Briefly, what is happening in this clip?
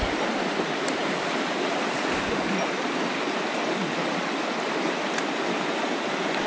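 Shallow mountain stream running, a steady rush of water over stones.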